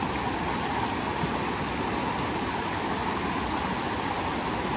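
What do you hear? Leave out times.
Small rocky mountain stream running steadily over stones and a little cascade.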